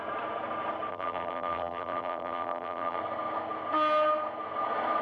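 Sound-equipped HO scale model diesel locomotive playing its engine sound through its small onboard speaker, a steady drone. About four seconds in it gives a short horn blast, and another horn blast starts right at the end.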